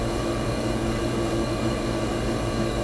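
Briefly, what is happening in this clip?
Vintage Tecumseh AJM hermetic compressor in a Fedders window air conditioner running with a steady hum, a stack of even tones that holds unchanged throughout.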